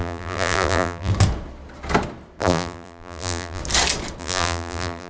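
Foil trading-card pack wrapper crinkling and tearing open in the hands, with cards sliding out. It comes in short crackles, with one sharp crack a little before the halfway point as the loudest.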